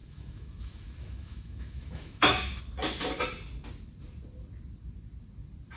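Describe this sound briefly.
Sharp metal-on-metal clinks of steel tools being handled.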